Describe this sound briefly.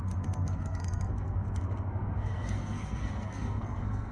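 Fishing reel clicking irregularly as line is wound in a fish, over a steady low rumble.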